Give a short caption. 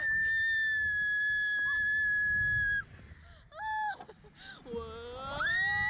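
Two girls screaming in fright on a launched reverse-bungee thrill ride.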